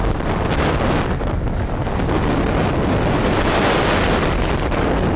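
Wind blowing hard across the microphone: a loud, steady rush of noise with a low rumble underneath.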